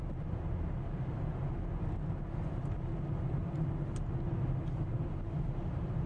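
Steady low rumble inside the cabin of a BMW X5 xDrive30d creeping up a slope on a rough off-road track, with a few faint ticks now and then.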